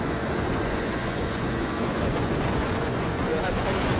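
Moped ridden along a street, its small engine running under a loud, steady rush of riding wind buffeting the microphone.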